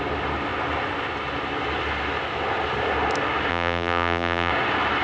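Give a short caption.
The four Allison T56 turboprop engines and propellers of a P-3C Orion patrol aircraft running on the ground, a steady droning hum that swells slightly in loudness a couple of times.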